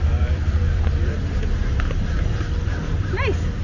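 Low, fluctuating rumble of wind and handling noise on a handheld camera's microphone outdoors, with a single sharp click about two seconds in.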